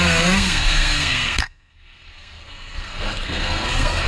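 Honda CR125's two-stroke single-cylinder engine revving up and down under load off-road. It cuts off abruptly with a sharp click about one and a half seconds in, then builds back up over the next second or so.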